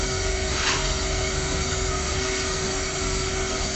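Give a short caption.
Steady hum and hiss.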